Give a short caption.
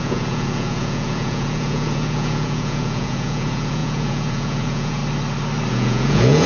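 BMW 316i E90's 1.6-litre four-cylinder idling cold through a modified exhaust.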